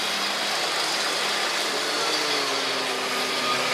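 Steady street traffic noise with a motor vehicle engine running, its pitch shifting up and down a little past the middle.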